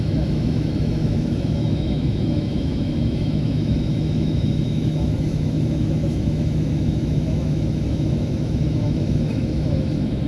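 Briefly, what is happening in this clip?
Jet airliner cabin noise heard from a window seat: a steady rumble of engines and airflow with a constant low hum.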